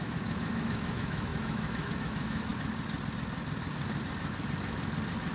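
An engine idling steadily with a low, even throb.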